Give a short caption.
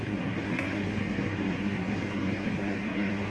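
Steady low machine hum, like a kitchen appliance or fan running.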